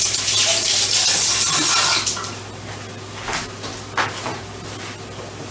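Kitchen sink faucet running while hands are rinsed under it. The water is shut off about two seconds in, followed by a few faint knocks.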